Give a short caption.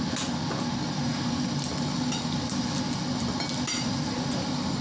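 Raw shrimp being tossed by hand in cornstarch on a ceramic plate, with a few sharp clicks against the plate.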